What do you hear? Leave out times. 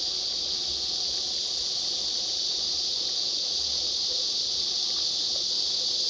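A steady, high-pitched chorus of insects shrilling without a break, with a faint lower hum and scattered low thumps beneath it.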